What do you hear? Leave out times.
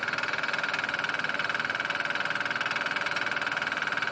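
Manual vertical milling machine cutting across the top of an aluminum block, the spinning cutter taking a steady pass to shave the block flat. A loud, steady, high-pitched cutting whine with a fine rapid chatter.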